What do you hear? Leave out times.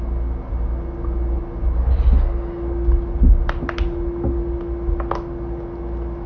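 A few knocks and clicks from objects being handled on a table, over a steady low hum.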